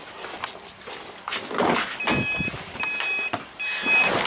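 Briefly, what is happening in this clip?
2009 Subaru Forester.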